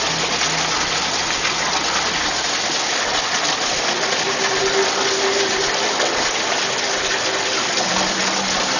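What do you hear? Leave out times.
Steady, continuous rush of running water, like a small fountain or stream pouring, with a few faint steady tones beneath it.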